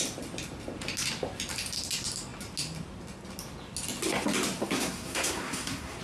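Small dogs' claws clicking and pattering on wooden stairs as they step down, in a string of light irregular ticks. A brief louder sound comes about four seconds in.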